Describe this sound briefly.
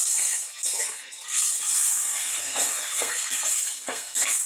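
Chopped green chillies, mint and coriander leaves sautéing in oil in an open stainless steel pressure cooker, with a steady sizzle. A steel ladle scrapes and clinks against the pot several times as they are stirred.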